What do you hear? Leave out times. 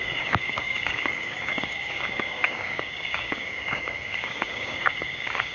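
Crickets and other insects trilling in a steady chorus, a continuous high tone with a pulsing chirp over it. Soft footsteps tick along under it.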